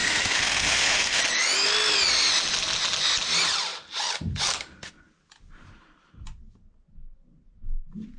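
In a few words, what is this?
cordless drill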